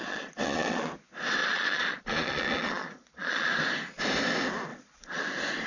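A person breathing hard close to the microphone: about seven quick, even in-and-out breaths.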